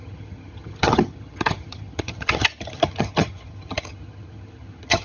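Plastic clamshell VHS case being opened and the cassette handled: a quick run of sharp plastic clicks and knocks, starting about a second in.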